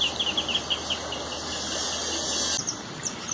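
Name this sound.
fish splash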